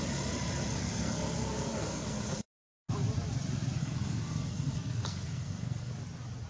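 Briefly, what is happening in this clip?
Steady low rumbling outdoor background noise.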